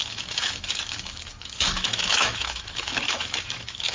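Foil wrapper of a Panini Prizm World Cup card pack crinkling and tearing as it is pulled open by hand, loudest about two seconds in.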